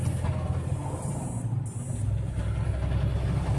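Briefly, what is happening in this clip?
Heavy truck's diesel engine pulling steadily under load, heard from inside the cab as the truck accelerates onto the highway.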